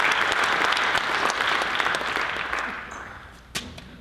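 Audience applauding, strong at first and dying away over the next few seconds. A single sharp click sounds about three and a half seconds in.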